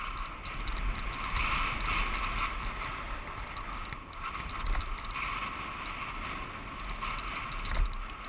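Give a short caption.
Mountain bike riding down a dirt singletrack: a steady rush of tyres on packed dirt and gravel.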